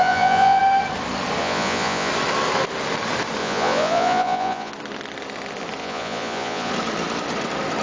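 A procession of 50 cc two-stroke Puch mopeds riding past at low speed, their engines buzzing. Twice, at the start and again about three and a half seconds in, a high tone sweeps quickly upward and holds for about a second.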